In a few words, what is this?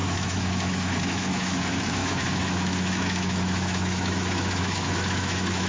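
combine harvester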